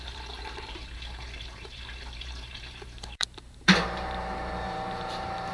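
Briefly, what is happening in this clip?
Liquid being poured into a steel mixing bowl of flour.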